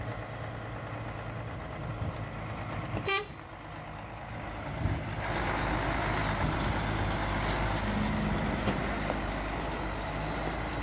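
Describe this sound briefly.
Semi truck diesel engine running as the truck drives.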